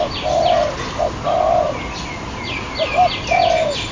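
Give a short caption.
Spotted doves cooing.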